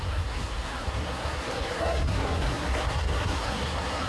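A Range Rover SUV idling close by, under a heavy, uneven rumble of wind on the microphone, with faint voices in the background.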